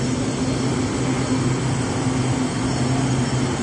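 Two EMU800-series electric multiple units standing at an underground station platform, giving a steady low hum over an even wash of noise.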